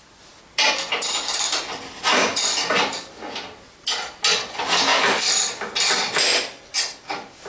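Metal parts of a Greenworks 80V two-stage snowblower's chute control clanking and rattling as it is worked by hand: a dozen or so irregular knocks and scrapes, starting about half a second in.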